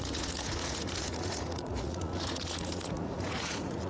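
Instant ramen noodles going into a pot of water at a full boil on a cassette gas stove, making three bursts of crisp, hissing noise (a long one first, then two short ones) over the stove burner's steady low rumble.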